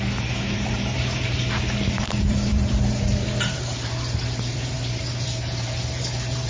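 Model train running on the layout: a steady motor hum and whirring hiss, with a sharp clatter a little over two seconds in and a lighter click about a second later.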